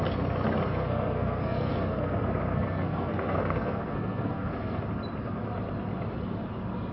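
Tracked armoured vehicle driving past close by: a steady engine hum with the dense noise of its running gear, a little louder in the first half and easing slightly after.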